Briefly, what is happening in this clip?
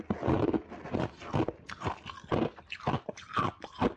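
Clear ice being bitten and chewed close to a clip-on microphone: a dense run of sharp cracks and crunches, with a couple of short pauses.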